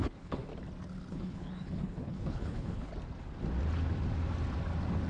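Twin Mercury Verado 300 V8 outboard engines running, with a couple of knocks near the start, their hum getting louder about three seconds in.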